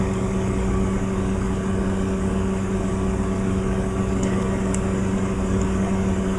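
Steady hum of a desktop computer running its CPU at full load, with a low steady tone and its overtone over faint fan noise. Two faint ticks come about halfway through.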